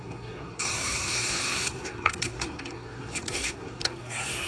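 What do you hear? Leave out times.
Electric power sander with a high whine, a carved wooden cup pressed against its sanding pad.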